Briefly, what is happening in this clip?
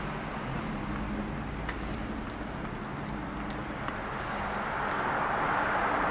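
Street traffic: a steady wash of motor-vehicle noise with low engine hum.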